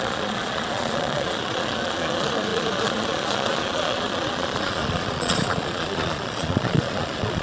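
An engine idling steadily with people talking nearby, and a few low thumps near the end.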